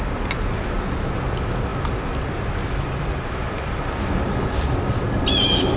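Insects chirring steadily on one high continuous note over a low background rumble. Right at the start, one sharp clink of a metal spoon against a ceramic soup bowl.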